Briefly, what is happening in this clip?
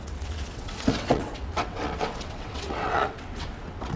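Knife sawing slices off a loaf of bread on a wooden cutting board: uneven rasping strokes with a few light knocks on the board.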